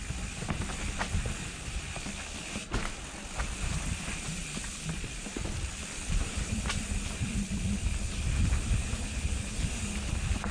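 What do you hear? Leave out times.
Mountain bike rolling down a dirt singletrack: a continuous uneven rumble from the tyres and frame over the ground, with wind on the microphone and several sharp clacks as the bike rattles over bumps and roots.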